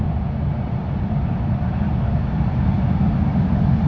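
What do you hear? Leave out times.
Boeing 737-200 jet airliner on its takeoff roll at full thrust, its JT8D turbofan engines growing louder as it accelerates down the runway toward and past the listener.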